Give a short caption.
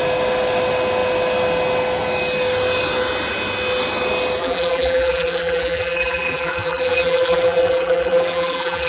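Kessler K-9998 cordless handheld vacuum cleaner running with a steady motor whine.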